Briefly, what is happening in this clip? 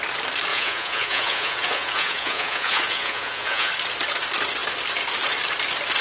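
Lego Great Ball Contraption modules running: small plastic balls clattering through Lego Technic lifts, conveyors and tracks amid the whir of the motor-driven mechanisms. The result is a dense, steady rattle of quick clicks.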